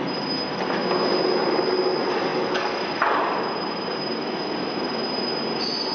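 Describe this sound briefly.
Door frame roll forming machine running, the steel strip feeding through its forming rollers.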